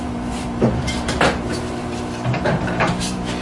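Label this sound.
screen printing press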